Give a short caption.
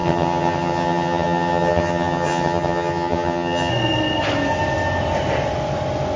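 SMRT C151 metro train braking into a station.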